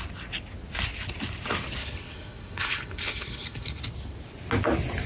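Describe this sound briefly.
Board game cards being handled: faint rubs and flicks as cards slide through the hands.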